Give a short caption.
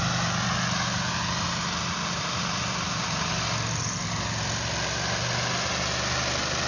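Pulling tractor's engine at full throttle under load.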